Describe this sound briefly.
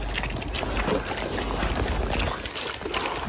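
Several pigs chewing and crunching cabbage leaves, a busy run of small irregular wet crunches and smacks.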